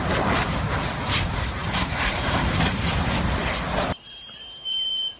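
Lava erupting from a volcanic fissure: a dense rushing noise with many crackles and pops from the spattering fountain. It cuts off suddenly about three and a half seconds in, leaving a quieter background with short, repeated high beeps and faint chirps.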